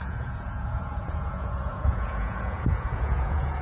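Insects chirping in a steady rhythm, about three high chirps a second, over a constant high whine. There is a single light thump about three seconds in.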